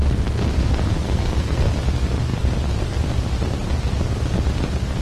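Surface noise of an old film soundtrack with no programme on it: a steady hiss with a few scattered clicks and pops.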